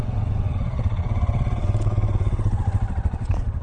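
Motorcycle engines running at low speed close by, one bike's note rising and then falling as it rolls past the microphone. A couple of short knocks come through during the pass.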